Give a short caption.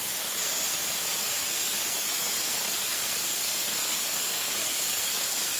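Steady din of aluminium can production-line machinery.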